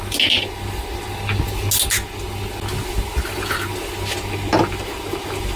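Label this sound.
blender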